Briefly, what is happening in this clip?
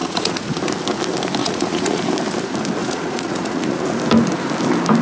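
Steady sizzling and crackling from a hot egg bread grill, full of tiny pops.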